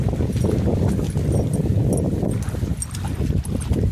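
Dogs splashing and wading through a shallow muddy puddle, irregular sloshing paw-falls in the water.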